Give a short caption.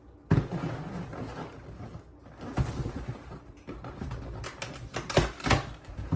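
Cardboard snack variety-pack box being opened and rummaged through by hand: irregular rustling, tapping and clicking of cardboard and the packs inside, in clusters.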